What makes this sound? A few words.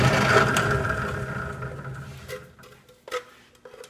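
drill press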